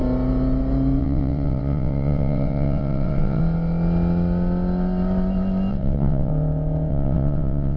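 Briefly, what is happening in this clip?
Mk2 Ford Escort RS2000 race car's four-cylinder engine at racing revs, heard from inside the cabin.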